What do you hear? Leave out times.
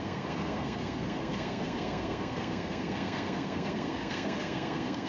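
An old electric railcar running along the track: steady rolling rumble with wheels clicking over the rail joints, and a faint brief wheel squeal or two.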